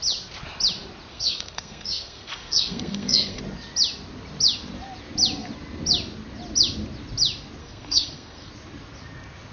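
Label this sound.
bird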